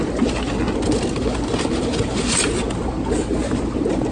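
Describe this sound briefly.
Steady low hum of aquarium equipment.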